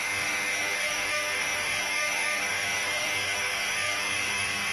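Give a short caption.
Hermetic refrigerant compressor's electric motor running dry with its oil drained, giving a loud, steady electric buzz as it overheats and smokes toward burnout.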